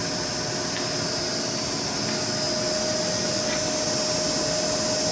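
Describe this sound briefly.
Bridgeport-Romi EZ Path CNC lathe running with its spindle and chuck turning: a steady machine whir with a high hiss.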